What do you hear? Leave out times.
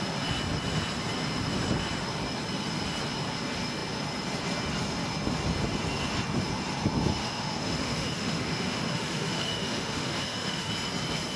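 F/A-18 Hornet jet engines running on an aircraft carrier's flight deck: a steady high whine over a broad rush.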